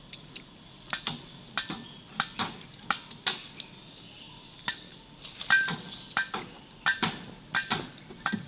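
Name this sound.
clicks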